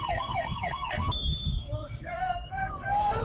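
A siren sounding in quick repeated downward sweeps, about four a second, that cuts off abruptly before one and a half seconds in. Voices call out after it.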